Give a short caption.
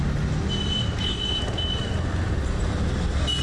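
Motorhead X-Torque 250's air-cooled single-cylinder engine running steadily at low speed under the rider.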